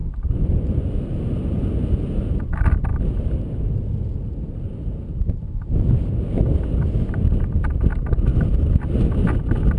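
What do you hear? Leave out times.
Wind rushing over an action camera's microphone in paragliding flight: a steady, loud low rumble of airflow buffeting, with a brief flutter now and then.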